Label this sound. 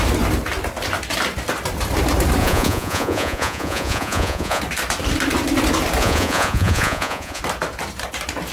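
pigeon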